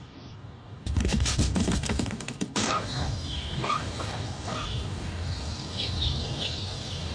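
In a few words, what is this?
birds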